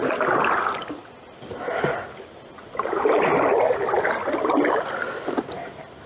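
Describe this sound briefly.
Canoe paddle strokes close by: the paddle dips and pulls through the water with a splashing swish, stroke after stroke with short pauses between.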